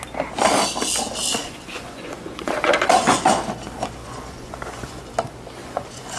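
Hard plastic toys on a baby's Exersaucer activity centre clattering and rattling as they are batted and handled, with a rattling burst about half a second in and a flurry of clacks around two and a half to three and a half seconds in.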